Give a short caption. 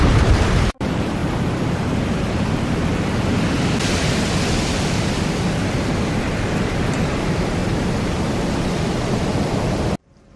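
Storm wind and rumbling from a tornado: a loud rushing noise with heavy low rumbles.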